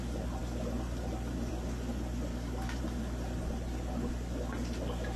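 Aquarium filter running: a steady low hum with water bubbling. A light click about two and a half seconds in, and fainter ones near the end, as a plastic RC truck is handled.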